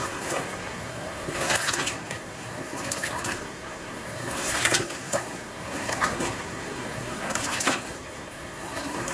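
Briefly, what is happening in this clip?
Electrolux Direct Drive LTM16 top-load washer agitating a full tub of rinse water on its delicate program.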